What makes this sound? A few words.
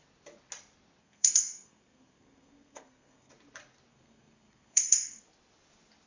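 clicker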